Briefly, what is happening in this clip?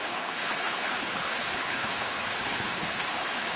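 Small waterfall pouring over a rock ledge into a plunge pool, with the stream rushing over stones below: a steady rush of falling and running water.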